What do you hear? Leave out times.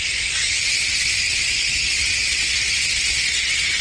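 Toy aeolipile (Hero's steam engine) blowing steam from its spinning nozzles.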